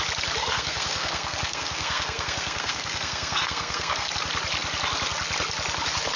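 Shallow stream running and trickling over rocks, with a few faint clicks of a metal spoon against a pan and a bowl.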